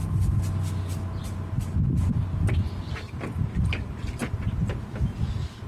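A small pet pig moving about in shallow water in a plastic kiddie pool: low grunts, loudest about one and a half seconds in, with scattered splashes and knocks as it steps and turns.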